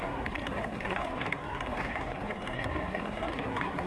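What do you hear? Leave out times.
Steady wind buffeting on a moving ride-mounted camera, over the rumble and rattle of tyres on a rough dirt and gravel track.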